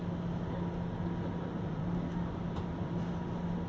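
Cabin noise inside a Bombardier Flexity Outlook low-floor streetcar: a steady low hum with a faint higher steady tone over even running noise.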